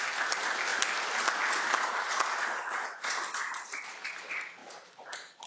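Audience applauding, dying away over the last second or so.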